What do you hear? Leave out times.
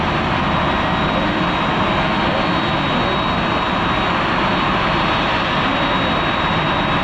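General Electric CF6 turbofan engines of a Boeing 767-300ER running with a steady jet rush and a whine.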